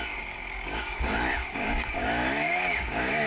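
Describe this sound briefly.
Dirt bike engine under load on a hill climb, revving up and down as the throttle is worked.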